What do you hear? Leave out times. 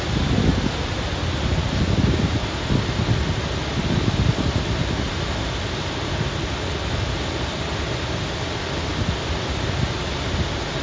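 Steady rushing of a waterfall pouring into a rocky pool, with the shallow creek below it running over stones.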